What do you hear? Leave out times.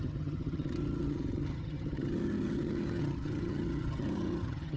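KTM 350 EXC-F single-cylinder four-stroke dirt bike engine heard from the rider's seat, the throttle opened and closed in repeated surges as it rides.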